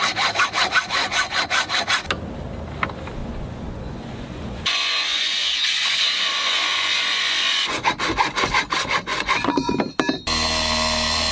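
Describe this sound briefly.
Ryobi angle grinder with a cut-off disc cutting through aluminium extrusion and a metal rod, in several short takes of steady cutting noise.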